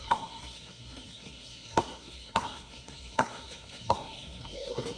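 Pickleball rally: six sharp pops of paddles striking a hard plastic pickleball, irregularly spaced about a second apart, each with a short ringing tone.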